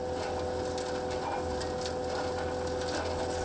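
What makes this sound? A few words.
soil screener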